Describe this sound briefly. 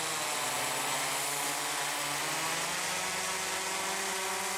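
The video blimp's propeller motors running steadily, heard from on board the blimp, over a steady hiss. Their pitch dips and rises again several times as the throttle changes.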